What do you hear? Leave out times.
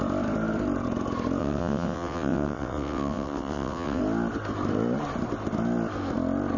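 Dirt bike engine under way on rough single-track, its revs rising and falling over and over as the throttle is worked.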